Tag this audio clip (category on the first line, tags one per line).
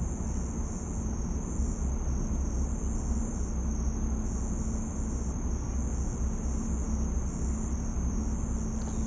Soundscapes > Urban
field-recording
water
bay
waves
morning
barge
lapping